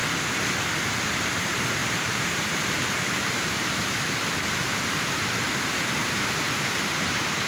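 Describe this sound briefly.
Steady, even rushing hiss.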